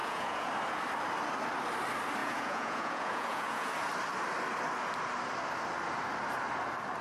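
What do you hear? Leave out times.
Steady motor-vehicle noise with no revving.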